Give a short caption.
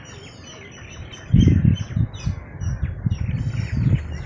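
Birds chirping in the background while a perforated steel ladle presses and stirs crumbly fried goat blood on a banana leaf.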